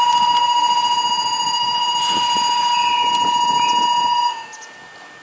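Station platform departure buzzer sounding one loud, steady, high-pitched tone that cuts off suddenly about four seconds in: the signal that the train at the platform is about to leave.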